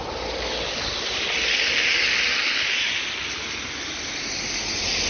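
A vehicle passing on the snow-covered road, its rushing noise swelling to a peak in the middle and fading again, over wind rumbling on the microphone.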